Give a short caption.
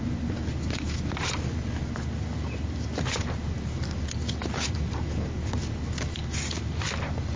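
Footsteps and the handling of paper sheets at a lectern microphone: a scattering of short ticks, crinkles and rustles over a steady low hum.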